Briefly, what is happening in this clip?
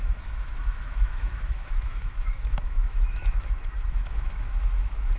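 Wind buffeting the microphone of a camera on a moving road bike, a loud, steady low rumble with tyre noise from the path.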